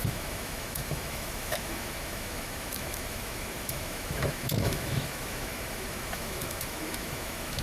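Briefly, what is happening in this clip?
Bosch PHO 3100 electric planer being handled while switched off: scattered clicks and taps from its plastic housing and the depth-adjustment knob.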